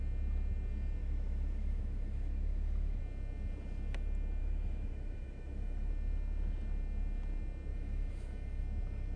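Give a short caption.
Steady low rumble of a vehicle driving slowly over a rough dirt road, heard from inside the cab, with a couple of faint knocks.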